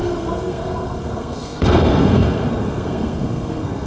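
An aerial firework shell bursting with a single sharp bang a little under two seconds in, followed by a low rumble that fades over about a second.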